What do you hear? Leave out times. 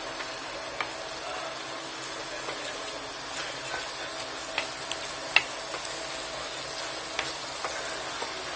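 Mushrooms and mixed vegetables sizzling and simmering in butter and garlic in a wok, with scattered small pops and crackles.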